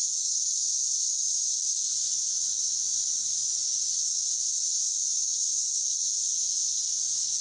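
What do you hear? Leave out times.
Loud, steady chorus of periodical cicadas, a continuous high-pitched hiss-like drone that holds without a break or change. The filmed females are silent; the calling comes from the males around them.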